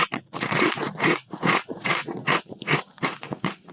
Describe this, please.
Sound effects > Other
FOODEat Cinematis RandomFoleyVol2 CrunchyBites TortillaChipsBite ClosedMouth NormalChew Freebie
This is one of the several freebie items of my Random Foley | Vol.2 | Crunchy Bites pack.